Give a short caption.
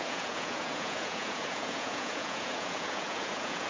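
Small waterfall on a rocky mountain creek, water pouring over boulders into a pool with a steady, even rush.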